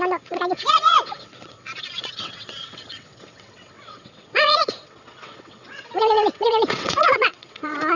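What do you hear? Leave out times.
Several voices shouting and whooping in short, high calls that rise and fall, one after another and sometimes overlapping.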